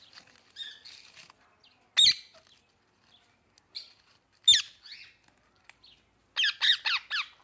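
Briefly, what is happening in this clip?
Parrots squawking.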